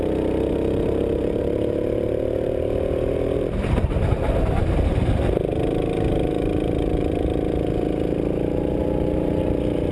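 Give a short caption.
Sodi go-kart engine heard from on board at racing speed.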